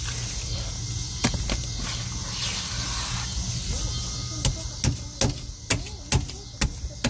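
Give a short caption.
Hands squeezing and slapping a thick, wet powder paste in a plastic tub.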